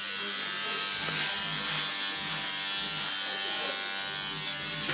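Electric tattoo machine buzzing steadily while its needle works ink into skin.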